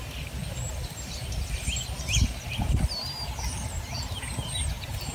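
Outdoor ambience: small birds chirping over a steady low rumble, with two dull thumps about two and a half seconds in.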